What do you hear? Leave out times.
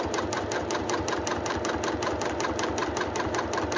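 Fabric rustling as it is positioned under the presser foot.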